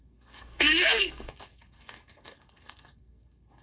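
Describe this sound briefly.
Tissue paper and a plastic snack wrapper rustling and crinkling as hands rummage through a cardboard snack box, in scattered small crackles.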